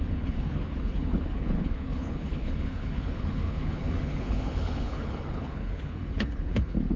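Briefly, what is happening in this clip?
A car's engine and tyre rumble heard from inside the cabin while driving.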